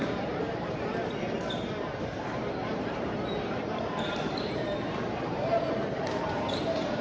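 Frontball rally: the rubber ball knocking against the front wall and floor a few times, the loudest knock about five and a half seconds in, with several short sneaker squeaks on the court, over a steady murmur of crowd voices.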